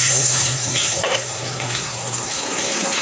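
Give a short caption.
Metal spatula scraping and tossing fried rice around a wok, repeated scrapes over a steady sizzle.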